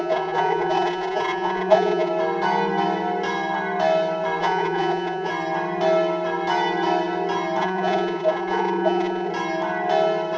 The clock and wake-up call on Sundays at 7am from local church.
Recorded with ZOOM H5 and LOM Uši Pro, AB Stereo Mic Technique, 40cm apart.
Slovenija, 9 February, 06:59